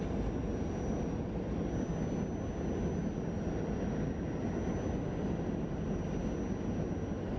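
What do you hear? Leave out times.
R46 subway car running at speed through a tunnel, heard from inside the car.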